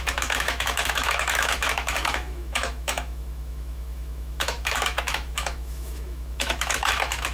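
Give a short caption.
Typing on a computer keyboard.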